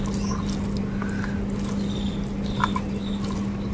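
Fingers mixing rice and curry gravy on a steel plate, giving a few faint soft clicks. Under it run a steady low hum and short high chirps repeating every second or so.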